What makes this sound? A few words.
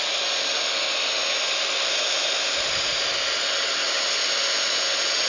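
belt sander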